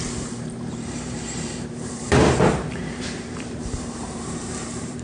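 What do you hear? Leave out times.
Water pouring and splashing from a glass measuring cup into a slow cooker's crock over raw meat.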